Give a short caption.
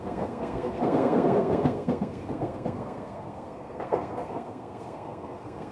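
Tokyu 3000 series electric train under way, heard from inside the car: the traction motor whine rises steadily in pitch as the train accelerates.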